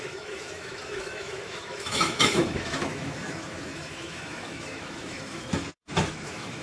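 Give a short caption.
Kitchen clatter of pots and dishes: a handful of sharp knocks and clinks, some in quick clusters, over a steady hiss.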